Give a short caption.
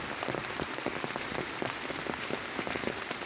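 Steady rain falling on broad leaves and wet ground, an even hiss of drops.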